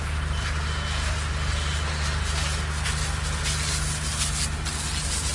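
A fire engine's motor running steadily, with a rushing hiss over it that grows stronger about halfway through.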